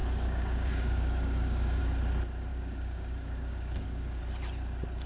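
Steady low hum of an idling engine, dropping a little in level about two seconds in.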